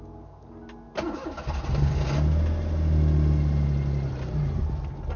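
Custom engine swapped into a Daihatsu Mira running rough at low revs, then picking up to around 2000 rpm for a few seconds before its revs sag and it stalls near the end. It starts but will not keep running, which the owner suspects is a vacuum leak.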